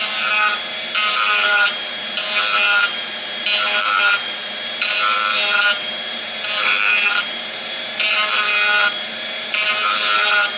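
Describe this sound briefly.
Chicago Electric variable-speed rotary tool running steadily at its lowest speed setting.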